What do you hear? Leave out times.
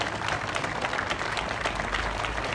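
Large crowd applauding: a dense, steady clatter of many hands clapping.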